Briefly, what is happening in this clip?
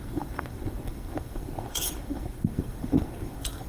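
Close-miked eating sounds: wet mouth clicks, smacks and crackles of chewing, coming in irregular clusters with quiet gaps between, plus a couple of soft low knocks.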